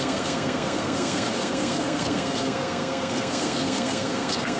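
Soft rustling and scratching of a crochet hook pulling yarn through stitches, over a faint steady hum.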